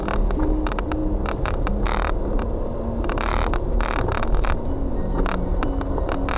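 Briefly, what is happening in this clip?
Car engine and tyre rumble heard inside the cabin while creeping in slow traffic on a slushy road, with many short noisy swishes throughout and faint steady tones that step in pitch.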